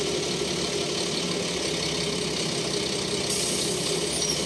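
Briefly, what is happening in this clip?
The Mercedes OM447h six-cylinder diesel engine of a 1994 Mercedes O405N city bus, heard from inside the passenger cabin, running steadily while the bus is under way. Its low engine note swells and eases several times.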